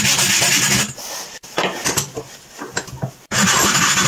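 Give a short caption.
Hand-tool woodworking: a hand plane shaving wood in long strokes, and a hammer tapping wooden joinery parts together in quick runs of taps.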